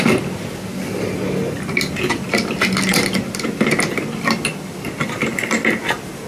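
Model railway brake van and wagons being handled and set on the track: light, scattered clicks and ticks of small wheels and couplings against the rails, in clusters over the first six seconds, then near quiet.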